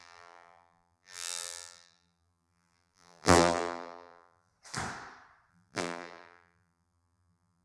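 Weightlifter's feet landing hard on a wooden platform as he drops into a split jerk with a 67 kg barbell, a loud thud with a hard exhale about three and a half seconds in. A sharp breath comes before it, and two smaller thuds follow about a second apart as his feet step back together from the split.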